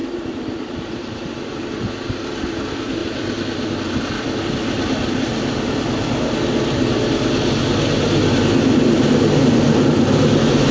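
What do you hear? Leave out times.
Diesel locomotives of a double-stack container train approaching out of a tunnel and passing, with a steady engine hum.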